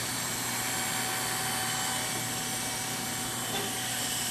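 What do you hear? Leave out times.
Corded electric hair clippers running with a steady hum, cutting hair with the clipper-over-comb technique.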